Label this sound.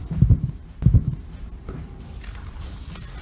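thumps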